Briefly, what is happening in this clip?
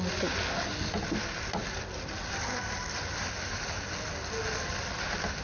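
Gloved hands squeezing and pulling apart a mound of fresh Khmer rice noodles (num banh chok) in a bowl to loosen the strands from each other: a steady soft, wet rustling.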